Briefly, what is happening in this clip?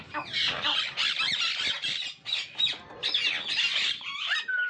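Monk parakeets (quaker parrots) squawking harshly and almost nonstop at close range, as the pair guards its nest pot of eggs.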